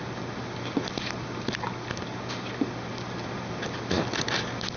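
A Weimaraner's mouth smacking and licking as it works peanut butter stuck to its tongue and palate: scattered wet clicks, with a quick run of them near the end.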